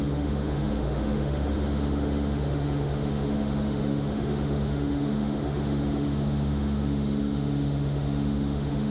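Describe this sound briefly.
The B-29 Superfortress's four Wright R-3350 radial engines and propellers running at high power during the takeoff roll, heard from inside the glazed nose as a loud, steady drone with rumble.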